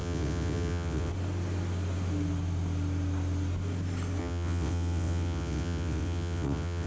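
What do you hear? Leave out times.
Skid steer loader engine running steadily, with a few sharp metallic clanks on top, the sound of corrugated steel bin sheets being moved.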